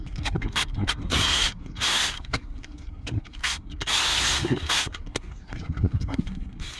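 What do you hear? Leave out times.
Hand work on a rear brake caliper: metal tools clicking and scraping against the caliper, broken by several short hissing bursts.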